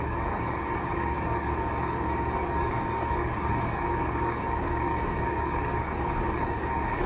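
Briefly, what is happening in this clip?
V8 engine of a tunnel-hull jet boat running under way, over a rush of wind and water.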